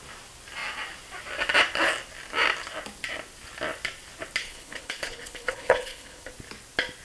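Kitchen utensil scraping and tapping against a mixing bowl while melted chocolate is poured: a run of scratchy scraping strokes, then sharp clicks, a few of them leaving the bowl ringing briefly.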